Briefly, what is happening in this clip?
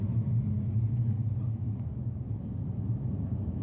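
Cabin running noise of a Pesa 2014N Krakowiak low-floor tram in motion: a steady low rumble.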